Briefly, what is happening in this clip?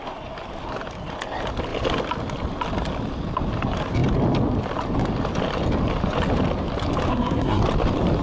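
Electric mountain bike riding fast over a dirt forest trail: knobbly Maxxis Magic Mary tyres rolling and the bike rattling, with frequent sharp knocks from bumps, and wind buffeting the handlebar-mounted microphone.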